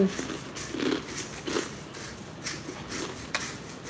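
A person chewing a crunchy chip, with short closed-mouth "mm" hums several times and faint crunching clicks between them.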